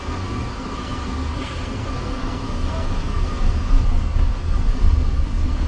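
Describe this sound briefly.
Inside the cabin of a Jaguar I-PACE electric car: a steady hum while the car stands still.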